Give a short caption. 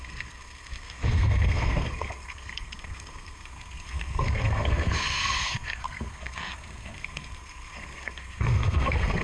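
A diver breathing through a regulator underwater.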